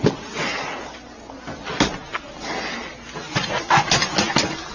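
A few sharp knocks and clanks from a metal ladder being handled and climbed. The loudest comes about two seconds in, and a quick run of clatters follows near four seconds.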